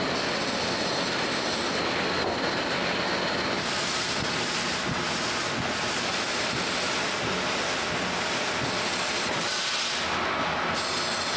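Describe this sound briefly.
Large industrial snack fryer running: a vat of hot oil churned by rotating stirrer arms, with a loud steady hiss and rush.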